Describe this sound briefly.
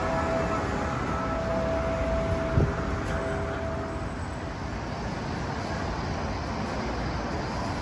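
City street traffic noise, a steady wash of passing road vehicles.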